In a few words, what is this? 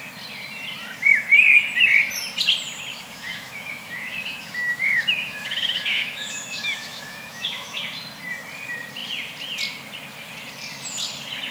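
birds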